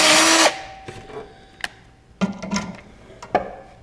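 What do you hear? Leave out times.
Cordless drill boring holes through a steel paddle bar into a snowblower's impeller blade.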